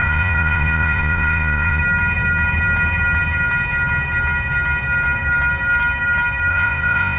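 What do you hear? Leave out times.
Level crossing warning bells ringing continuously in a fast, even pulse as a diesel-hauled train approaches, over a low rumble.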